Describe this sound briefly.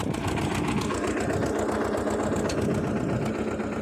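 Eicher farm tractor's diesel engine running steadily under load while it pulls a tine cultivator through soil.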